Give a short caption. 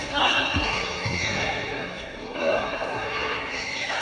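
A badminton doubles rally in a large hall: rackets striking the shuttlecock and footwork on the court.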